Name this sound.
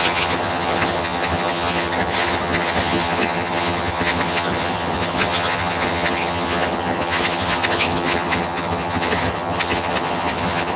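campfire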